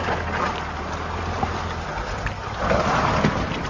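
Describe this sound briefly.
Car's front wheel, wrapped in snow chains, churning slowly through a deep muddy puddle.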